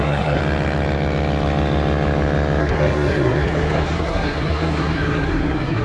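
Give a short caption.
Yamaha NMAX 155 scooter engine on a test run: revving up and down while standing.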